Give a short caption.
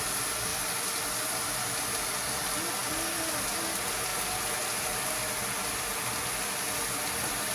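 Meat slices and onions sizzling steadily in a nonstick wok, with a few light clicks of a spatula against the pan.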